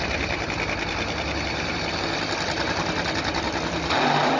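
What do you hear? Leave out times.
Supercharged nitro Funny Car engines running loud and rough on the starting line, changing abruptly several times.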